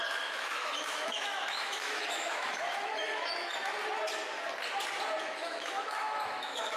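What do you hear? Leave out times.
A basketball bouncing on a hardwood gym floor, with short sharp knocks scattered throughout, over the steady chatter of a crowd of spectators in a gymnasium.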